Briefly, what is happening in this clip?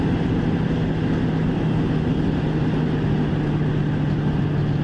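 Mini Cooper S R53's supercharged four-cylinder engine heard from inside the cabin under hard acceleration in fourth gear.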